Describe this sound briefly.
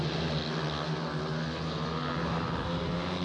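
A pack of speedway motorcycles, each with a 500cc single-cylinder methanol-fuelled engine, racing flat out around the shale track. Their engines run at high revs and rise and fall in pitch as the bikes go through the bends.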